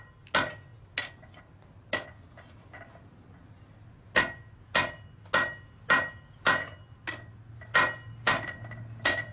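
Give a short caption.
Hand hammer blows on red-hot bar stock over a steel anvil, each strike ringing briefly.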